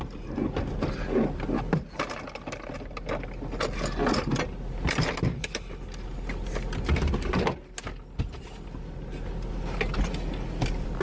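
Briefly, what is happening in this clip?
A manual wheelchair being taken apart and loaded into a car from the driver's seat: many irregular clicks, knocks and rattles as its detached wheels and frame are handled, over a steady low hum.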